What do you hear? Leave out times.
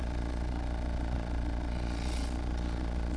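A van's engine idling, a steady low hum heard from inside the cab.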